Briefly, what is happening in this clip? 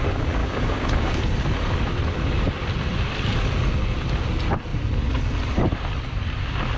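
Mountain bike riding dirt singletrack: wind rumbling on the microphone over a steady hiss of tyres on dirt, with small clicks and rattles from the bike.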